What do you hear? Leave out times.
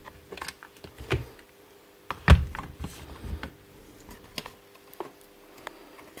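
Scattered light clicks and knocks of an opened cordless drill's plastic housing parts and a screwdriver being handled and set down on a concrete floor.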